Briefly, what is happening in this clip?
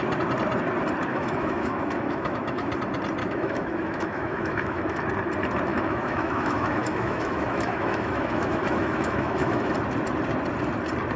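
Model 2-6-0 Mogul locomotive running along garden railway track: a steady mechanical running noise with faint clicks throughout.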